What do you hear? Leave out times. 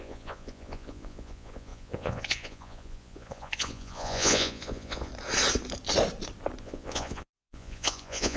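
Close-miked eating of a cream-filled crepe cake: wet chewing, bites and mouth clicks, with the soft squish of the crepe layers and cream being pulled apart by hand.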